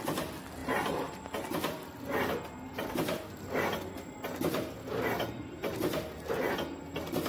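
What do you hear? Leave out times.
Horizontal flow-wrapping (pillow-pack) machine running, its sealing and cutting mechanism clattering in an even, quick, repeating cycle as it wraps blocks of clay in film.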